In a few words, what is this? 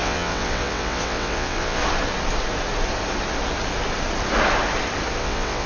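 frying food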